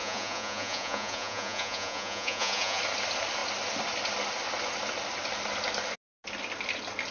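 Chicken 65 pieces deep-frying in hot oil: a steady sizzle with small crackles and pops. The sound cuts out for a moment about two-thirds of the way through, then resumes.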